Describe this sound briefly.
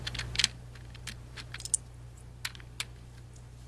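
Plastic Lego bricks being pressed together and handled, giving a string of sharp, irregular clicks, some in quick pairs, over a steady low hum.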